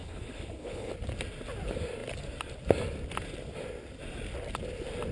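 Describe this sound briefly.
Cross-country skis swishing over a snow-covered track and ski poles planting, under a low rumble on the camera's microphone.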